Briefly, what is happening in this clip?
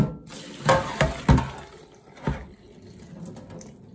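Boiled spaghetti being drained.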